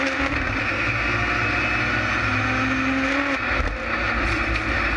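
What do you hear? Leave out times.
Ford Fiesta rallycross car's engine at race pace, heard from inside the cockpit: it revs up through the gears, the pitch climbing and dropping back at each shift, again and again.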